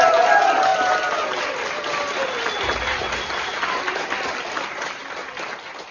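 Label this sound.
audience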